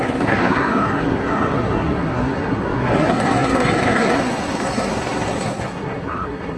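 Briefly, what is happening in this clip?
City street traffic ambience with trucks and other heavy vehicles, in several short field recordings cut one after another.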